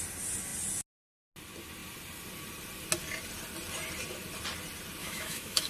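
Pot of kheer, rice and milk, simmering with a steady hiss. After a brief dropout about half a second in, a steel spoon stirs through it, knocking sharply against the side of the metal pot three times.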